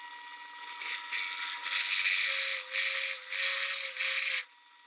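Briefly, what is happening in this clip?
SK11 benchtop drill press running with a step drill boring a 22 mm hole through stacked 2 mm stainless steel flat bar.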